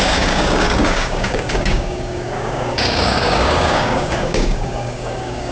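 Rustling and footfalls of someone walking, with two sharp knocks, about one and a half seconds in and again nearly four and a half seconds in.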